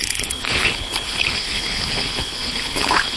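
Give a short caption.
Light handling noise from a fishing rod and reel during a jig retrieve.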